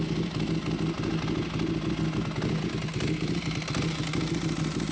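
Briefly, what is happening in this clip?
Motorcycle engine idling steadily, left running to warm the oil before an oil change.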